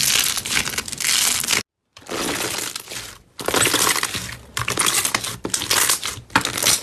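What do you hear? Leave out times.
Hands squeezing and kneading slime.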